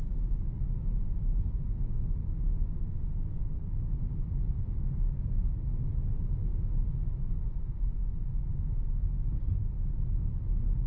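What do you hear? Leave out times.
Steady low rumble of tyres and road heard inside the cabin of a 2023 Tesla Model Y Performance while it drives.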